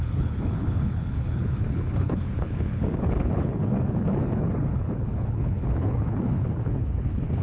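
Steady wind noise on the camera's microphone from a moving motorcycle, with the motorcycle's engine and road noise running underneath.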